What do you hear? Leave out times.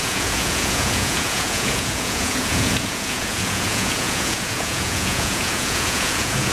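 Steady rain falling hard on surfaces, with low thunder rumbling under it at times.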